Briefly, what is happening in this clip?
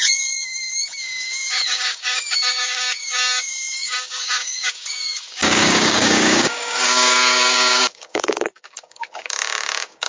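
Oscillating multi-tool cutting into engineered wood floorboards in a series of short runs, its high whine wavering as the blade bites.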